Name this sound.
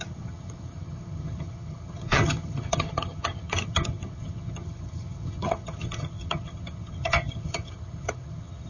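light housing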